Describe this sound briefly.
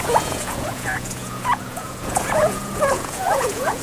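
A covey of Gambel's quail feeding on the ground, giving many short, soft chirps and squeaky contact calls.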